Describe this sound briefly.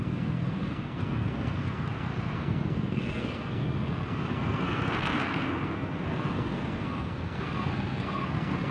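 Steady, loud engine and road noise of slow, heavy traffic heard from a motorcycle riding close beside large trucks: a continuous low rumble of idling and crawling engines.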